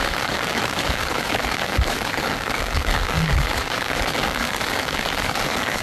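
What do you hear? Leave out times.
Steady hiss of rain, broken by three dull low thumps.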